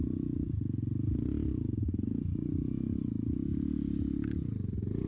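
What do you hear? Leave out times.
Honda Bros 125 single-cylinder four-stroke engine running under the rider, its pitch rising and falling with the throttle, with a few knocks and clatter from the bike over rough ground.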